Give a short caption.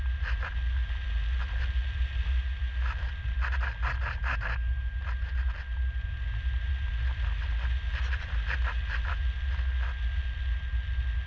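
Wind noise on the microphone of a camera mounted on a flying RC glider.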